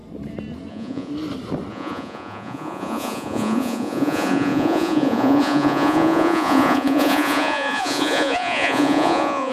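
Nissan GT-R's engine revving hard while drifting on snow, the revs rising and falling with the throttle and getting louder as the car passes close, over the hiss of spinning tyres throwing up snow. In the last couple of seconds the revs swing up and down quickly.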